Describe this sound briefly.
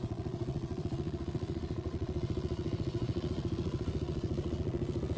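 KTM Duke 200's single-cylinder engine running in gear, spinning the rear wheel on a stand as the drive chain runs through a cleaning brush. A steady, rapid pulse that grows gradually louder.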